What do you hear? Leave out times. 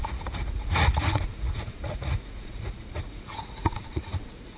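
Scrapes, scuffs and sharp knocks of a rappeller's feet and rope against a sandstone wall, over a low rumble on the microphone.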